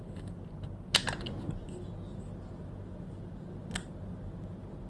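Push buttons on BSIDE ESR02 Pro component testers clicking as they are pressed: a short cluster of sharp clicks about a second in, then a single click about four seconds in, over a faint steady low hum.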